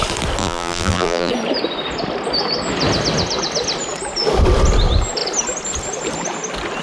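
River water flowing steadily, heard from mid-river, with a small bird singing quick runs of repeated high notes twice in the background. A brief low rumble comes about four and a half seconds in.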